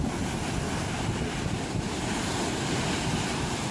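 Surf washing up on a sandy beach in a steady rush, with wind buffeting the microphone as a low, uneven rumble.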